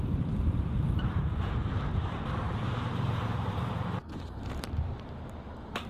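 Wind rumble and road noise of travelling along a street, cutting off abruptly about four seconds in, then quieter street sound with a single short click near the end.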